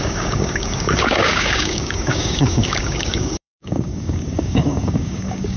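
Water splashing about a second in, with small knocks and sloshing from an inflatable float boat on a pond. A steady high-pitched hiss runs underneath, with a brief dead gap just past the middle.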